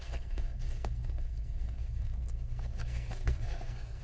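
Paper cards and ephemera being handled and slid into a zippered wallet's pocket: scattered small clicks and soft rustles over a steady low hum.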